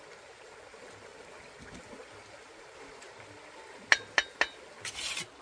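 Steady trickle of running water, broken about three and a half seconds in by three sharp clinks or knocks in quick succession, followed by two short rushes of noise.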